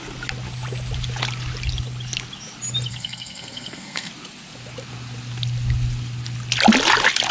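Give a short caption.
Stream water splashing and trickling.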